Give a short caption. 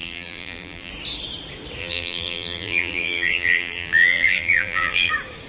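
Wild songbirds singing in a spring chorus: overlapping chirps and whistled phrases.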